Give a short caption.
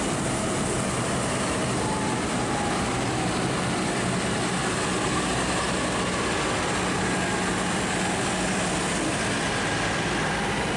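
A procession of large farm tractors (a Case IH, a JCB Fastrac and a Fendt among them) driving past one after another, their diesel engines running steadily and swelling as each one draws level, with tyres on the wet road.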